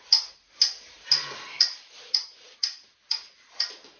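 Steady, regular ticking, about two ticks a second, from an interval timer counting down the rest between exercises.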